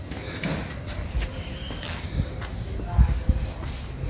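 Footsteps and handling noise from a camera being carried on foot: a low, uneven rumble with scattered soft thumps, two of them louder a little past three seconds in.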